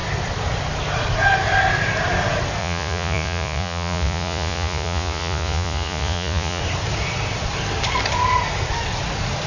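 A rooster crowing, once about half a second in and again more briefly near the end, over a steady low rumble.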